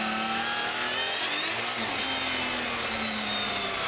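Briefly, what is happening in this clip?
Nissan GT-R R35's VR38DETT twin-turbo 3.8-litre V6, swapped into a Nissan 200SX S13 drift car, heard from inside the cockpit at hard throttle.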